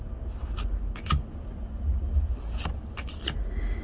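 Trading cards being handled in a stack, sliding and flicking against each other: a few short soft clicks and scrapes, the loudest about a second in, over a faint steady hum.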